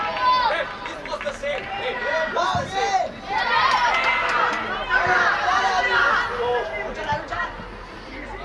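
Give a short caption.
Shouted calls from players and coaches on a football pitch during play, with spectator chatter behind.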